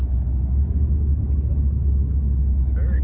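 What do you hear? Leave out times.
Steady low drone of a BMW's engine and tyres heard inside the cabin while it is driven on a race track.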